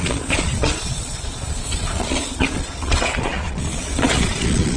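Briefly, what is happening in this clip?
Mountain bike riding over a rough dirt trail: a steady rumble of tyres rolling on the ground, with frequent sharp knocks and rattles from the bike over bumps and stretches of high hiss.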